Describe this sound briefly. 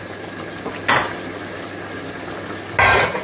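Chicken and potato curry simmering in a frying pan with a steady hiss.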